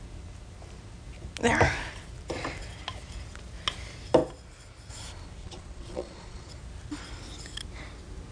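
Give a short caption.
Wooden dowel plugs knocking and sliding in the tube of a homemade pop gun as it is loaded: a scattering of separate sharp taps and knocks.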